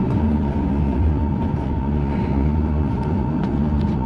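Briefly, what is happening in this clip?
Metro train running, heard from inside the car: a steady rumble of wheels on the rails with a steady high whine over it and a few faint clicks.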